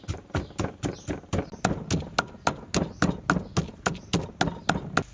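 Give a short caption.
Wooden pestle pounding turmeric in a clay mortar.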